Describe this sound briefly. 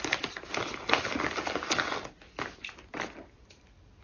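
Plastic packaging crinkling and rustling in irregular bursts with small clicks as a plastic pouch is handled and cut open with scissors.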